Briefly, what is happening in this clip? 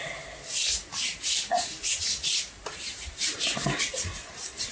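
A hand rubbing a tanning body cream into the bare skin of a forearm: faint, repeated soft swishing strokes.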